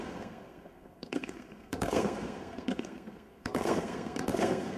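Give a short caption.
Brothers Grand Slam Cat 3 high-noise firework cakes firing.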